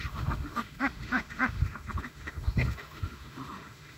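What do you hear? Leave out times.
A flock of domestic ducks quacking: many short, overlapping calls.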